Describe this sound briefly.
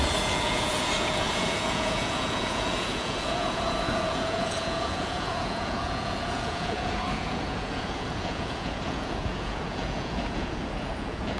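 R160B subway train with Siemens propulsion pulling away and receding.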